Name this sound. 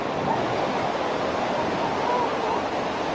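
surf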